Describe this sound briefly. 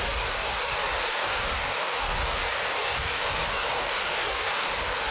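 Shallow, rocky brook flowing over stones: a steady rushing of water.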